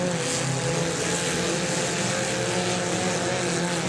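Engines of several compact demolition-derby cars running together, a steady drone whose pitch wavers slightly, over a broad hiss.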